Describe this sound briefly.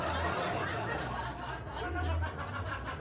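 A comedy club audience laughing at a punchline.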